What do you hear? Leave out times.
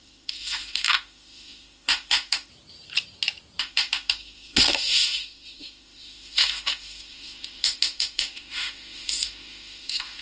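Small plastic toys being handled and set down on a tabletop: scattered light clicks, taps and rustles with quiet gaps.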